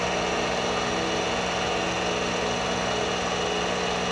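Benchtop mini mill running steadily, its spindle motor giving a constant hum of several tones over a hiss, while the cutter takes a light finishing pass of a few thousandths across a small T-slot nut.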